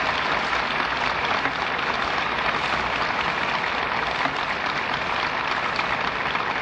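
Large audience applauding: dense, steady clapping that holds at an even level throughout.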